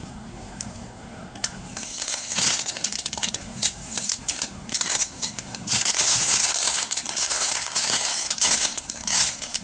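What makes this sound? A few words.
plastic bag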